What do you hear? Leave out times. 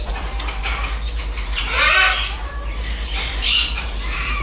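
Young Timneh African grey parrot making a series of short calls while having her head scratched.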